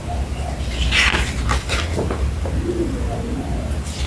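Paper pages of a picture book being handled and turned, with one louder rustle a little over a second in and lighter rustles after it.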